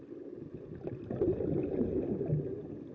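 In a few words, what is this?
scuba bubbles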